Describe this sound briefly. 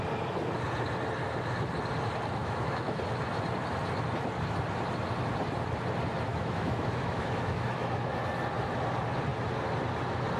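KiHa 40 diesel railcar running at speed, heard through an open window: steady rush of wind, wheels on rail and the diesel engine.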